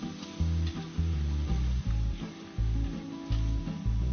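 Blended spice paste frying in very hot oil in an aluminium wok, sizzling steadily. A metal spatula stirs and scrapes it, adding faint clicks and low knocks.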